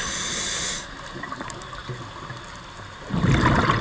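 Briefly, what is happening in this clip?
Scuba diver breathing through a regulator underwater.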